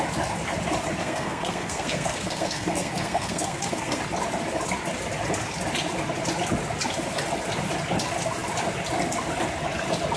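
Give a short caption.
Heavy rain pouring steadily, with many sharp drop hits ticking through it.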